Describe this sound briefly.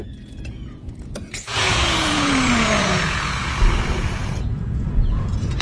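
An electric abrasive power tool worked against metal or wood in two spells.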